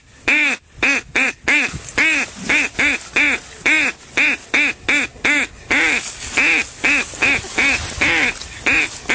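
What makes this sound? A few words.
duck call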